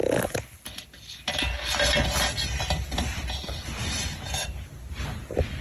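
Soft rubbing and scraping handling noise with a few light knocks, as plastic toy dinosaurs and the phone are moved about on a tabletop.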